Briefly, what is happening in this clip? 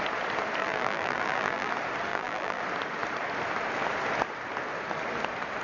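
Large football stadium crowd clapping and applauding: a steady, dense clatter of many hands.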